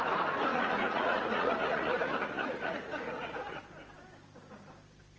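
Studio audience laughing after a punchline, dying away about three and a half seconds in.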